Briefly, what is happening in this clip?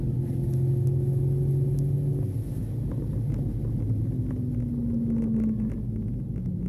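Car engine running at a steady, low engine speed with road rumble.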